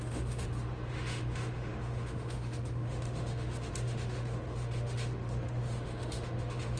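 Kitchen knife scraping over the scales of a whole sheepshead on a cutting board, in many quick, repeated strokes. A steady low hum runs underneath.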